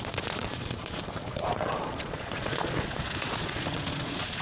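Irregular crackling and crinkling, with many sharp clicks: a cooking campfire crackling while food and its packaging are handled.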